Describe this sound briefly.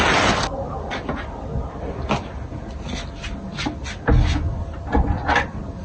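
Rustling of a straw broom and a plastic rubbish bag as swept dirt is gathered.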